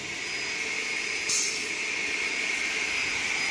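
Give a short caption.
Graule AS450 facade circular saw running with a steady motor and blade whine, broken by a few short clicks and knocks.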